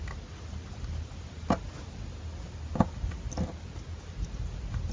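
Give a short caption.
A hairless guinea pig's teeth and claws tapping on a small enamel bucket and the figurine in it: a handful of faint, separate clicks.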